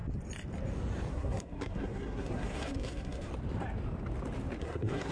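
Shopping bags being loaded into an SUV's cargo area: rustling and handling noise over a steady street background, with a sharp thump about five seconds in.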